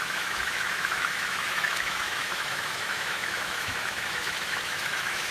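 Chicken pieces frying in oil in an electric skillet: a steady sizzle with small crackling pops throughout.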